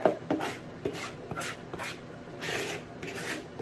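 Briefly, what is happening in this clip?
A spoon scraping thick cornbread batter out of a mixing bowl into a cast iron skillet, in repeated short scrapes.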